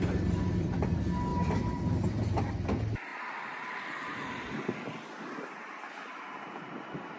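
Freight train of ethanol tank cars rolling past close by: a heavy low rumble with sharp wheel clicks over the rail joints and a faint wheel whine. About three seconds in it cuts off suddenly to a much quieter, steady hiss as the train is heard far off.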